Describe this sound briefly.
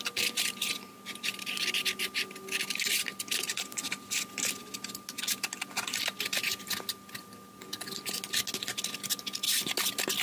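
Hands rubbing and pressing black foam sheets together along a seam: quiet, irregular scratching and crackling.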